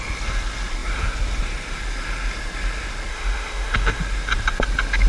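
Wind rumbling on the microphone of an action camera carried on a cantering horse. In the last two seconds there is a quick, even run of light ticks, about five a second.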